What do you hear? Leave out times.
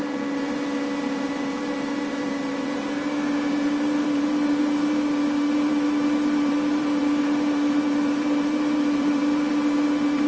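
A steady electrical hum.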